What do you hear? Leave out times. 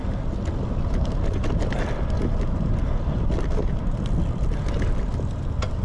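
Bicycle being ridden on pavement: a steady rumble of tyres and wind noise on the microphone, with a few sharp clicks or rattles along the way.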